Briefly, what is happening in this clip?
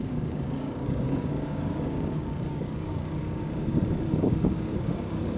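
Small dirt bike's engine running at low, fairly steady revs while riding a rough grass track, heard from the rider's seat, its pitch drifting a little up and down with the throttle.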